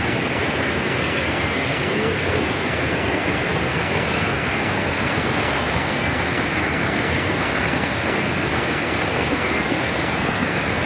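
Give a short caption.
Muddy floodwater from an overflowing river rushing down a street: a loud, steady rush of water.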